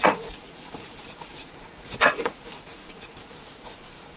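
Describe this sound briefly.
Yeast dough being pressed flat by hand and rolled out with a wooden rolling pin on a table.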